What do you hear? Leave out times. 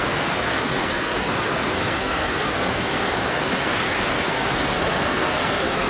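Wind rushing past the onboard camera of a Ritewing Z3 flying wing in flight.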